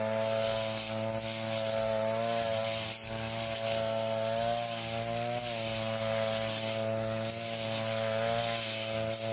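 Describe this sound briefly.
Backpack brush cutter's small petrol engine running hard while cutting dry grass.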